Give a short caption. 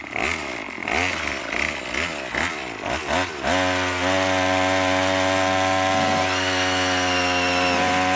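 Gasoline string-trimmer engine driving a homemade propeller in a tub of water.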